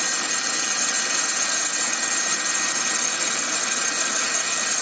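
Electric mixer grinder running steadily at speed, its blades grinding muskmelon seeds, ice and sugar into a thick paste without water: a loud, even motor whine with grinding noise.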